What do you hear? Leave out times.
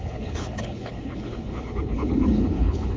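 A dog panting.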